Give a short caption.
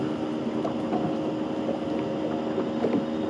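Boat's outboard engine running steadily at idle, a constant hum with no change in speed.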